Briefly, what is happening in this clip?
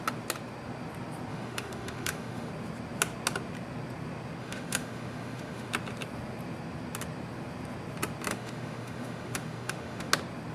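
Scattered small clicks and taps of plastic and metal laptop parts being handled and lifted during a teardown, at irregular times, over a steady low hum.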